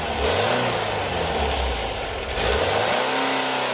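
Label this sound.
car engine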